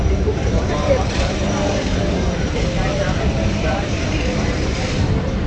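City street ambience: a steady low rumble of traffic with indistinct conversation from people seated at a café terrace.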